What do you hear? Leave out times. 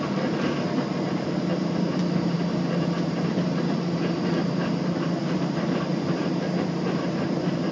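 Steady engine drone of a small passenger plane heard inside the cabin while it taxis, with a faint high whine above it.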